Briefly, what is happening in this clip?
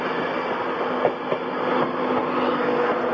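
Mk4 passenger coaches rolling past as the train pulls away, their wheels clacking over rail joints in irregular pairs of knocks.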